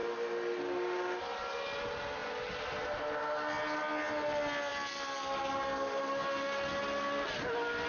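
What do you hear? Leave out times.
Ford Cosworth DFV V8 of a 1979 Ligier JS11 Formula One car at racing speed, its engine note climbing and falling again and again through gear changes and lifts.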